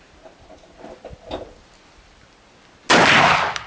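A single shot from an MP-156 inertia-operated semi-automatic shotgun firing a Poleva-3 slug. It is a sudden, loud report about three seconds in, which rings out and fades.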